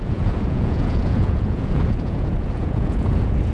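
Strong wind buffeting the microphone: a loud, steady low rumble.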